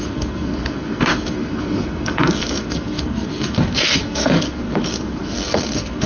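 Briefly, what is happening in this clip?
Handling noises at a leatherworker's lap board: scattered knocks, clatters and short scrapes as a leather welt strip, the board and tools are handled and set down, over a steady low hum.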